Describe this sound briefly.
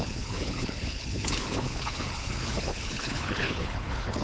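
Wind buffeting the microphone of a camera on a mountain bike riding downhill, with tyres on dirt and the bike clattering over rough trail.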